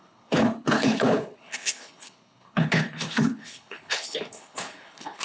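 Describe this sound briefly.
Column sections of JBL PRX One column-array speakers being handled and slotted into their subwoofer bases: a series of irregular knocks and clunks with quiet gaps between.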